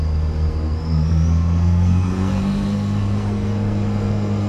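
Four-cylinder 1.6 turbodiesel engine of a MK1 VW Rabbit running under load, heard from inside the cabin. A high turbo whistle climbs about a second in, peaks about two and a half seconds in, then drops back and holds.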